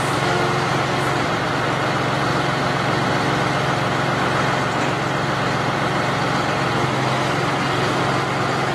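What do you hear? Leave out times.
John Deere 5055E tractor's diesel engine running steadily as the tractor moves off with its front loader raised.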